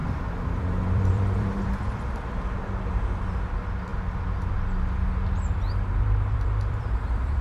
all the mornings of the ... - feb 11 2013 mon
Maribor, Slovenia, 11 February 2013, 08:33